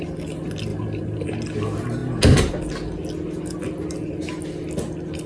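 A door being shut with a single loud thump about two and a half seconds in, over small wet clicks of fingers pulling apart barbecue meat in sauce.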